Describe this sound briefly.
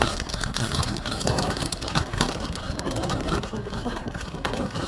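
Bicycle ridden over a bumpy dirt track.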